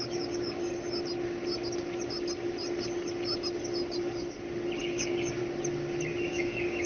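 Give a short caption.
Northern cardinal nestlings begging for food.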